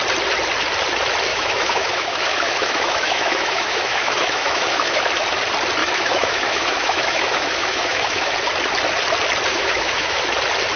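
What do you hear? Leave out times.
A small brook running and splashing over rocks in a shallow cascade, a steady rush of water with close-up splashing.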